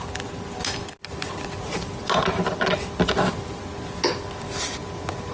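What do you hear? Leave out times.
Plastic and metal Beyblade parts (a red plastic track and bottom, a metal wheel) clicking and clattering as they are handled and set down on a table.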